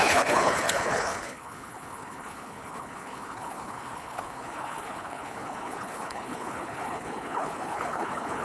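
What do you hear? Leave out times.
Electric multiple-unit train approaching and passing: rail and wheel noise swells to a peak.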